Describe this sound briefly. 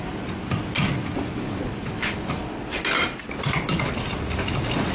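Scattered metallic clinks and knocks from setting a tube workpiece into the four-jaw chuck of a stopped metal lathe and fitting the chuck key to tighten the jaws.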